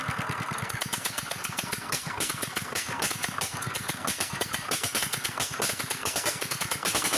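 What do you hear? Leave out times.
Single-cylinder R180 diesel engine running with its exhaust muffler and air filter removed, giving a fast, steady chuffing beat.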